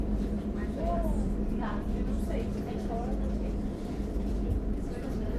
Porto, São Bento Train Station - departure
on a train departing towards Guimaraes. sounds of the train. a group of teenage girls talking and laughing.
Porto, Portugal, 2 October 2013